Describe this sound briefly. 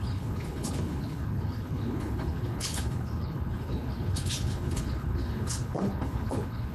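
Birds chirping again and again in short, high notes over a steady low outdoor background hum.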